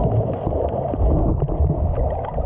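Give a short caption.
Underwater sound picked up by a submerged camera: a steady muffled rush of water with irregular low thumps and gurgles from a snorkeler swimming.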